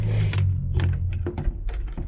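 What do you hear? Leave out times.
Sharp metallic clicks and jiggling of a key being tried in a camper's exterior compartment door lock.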